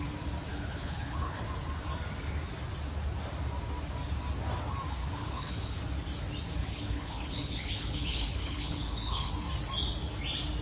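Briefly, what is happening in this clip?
Outdoor ambience: a steady low rumble with bouts of quick, high chirping from birds, over a faint steady insect-like whine.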